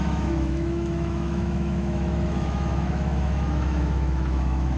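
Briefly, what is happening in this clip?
Wacker Neuson 901s skid steer loader's 50 kW diesel engine running steadily as the machine drives and works. A steady whining tone sits over the engine note. Heard close up from inside the operator's cab.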